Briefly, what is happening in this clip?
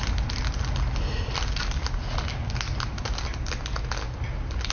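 Clear plastic bag packaging crinkling and crackling as it is handled and squeezed, with a low rumble of handling underneath.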